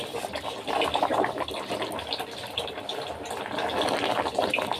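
Hot water sloshing and bubbling in an aluminium pot as it is stirred with metal tongs, with light clinks of the tongs.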